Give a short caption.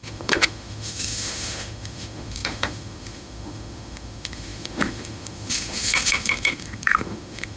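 Plastic popsicle-shaped trays being handled and their foam beads and flower-shaped confetti tipped into a glass dish: scattered short bursts of crinkling and rattling, with a few sharp clicks.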